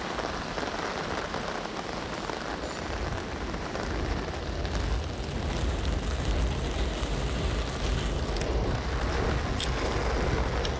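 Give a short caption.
Heavy nor'easter wind gusts buffeting the microphone over the steady hiss of heavy rain.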